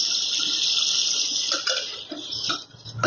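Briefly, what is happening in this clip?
Onions, tomatoes and ginger-garlic paste sizzling as they fry in a metal pressure cooker, with a metal spoon scraping and clinking against the pot as they are stirred.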